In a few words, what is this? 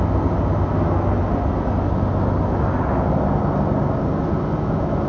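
helicopter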